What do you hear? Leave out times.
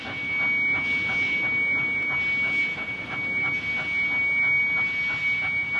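Triple-headed steam train of a K-class and two J-class locomotives working hard, their exhaust beats coming fast and overlapping, with a hiss of steam.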